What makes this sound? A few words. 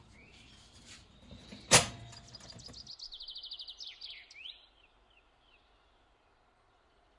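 smoke alarm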